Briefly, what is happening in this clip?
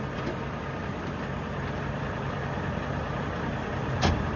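Heavy diesel engine idling steadily up close.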